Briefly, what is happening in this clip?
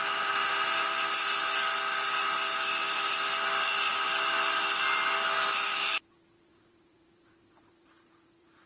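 Benchtop band saw running and cutting through a hardwood block.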